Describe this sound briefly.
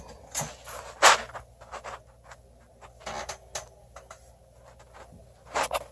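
Handling noise from a phone camera being moved.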